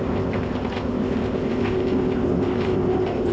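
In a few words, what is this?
rally car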